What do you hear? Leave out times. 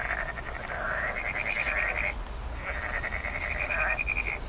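A frog calling over and over.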